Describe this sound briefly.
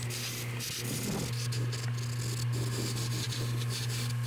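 Wood lathe motor running with a steady low hum while a hand-held turning tool cuts into a spinning bowling ball, making a continuous rough scraping hiss as the shell is shaved into stringy strands.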